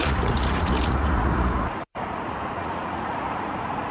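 A hooked sheepshead splashing at the water's surface beside the boat, a couple of short sharp splashes over a low wind rumble. It cuts off suddenly about halfway through, leaving a quieter steady outdoor hiss.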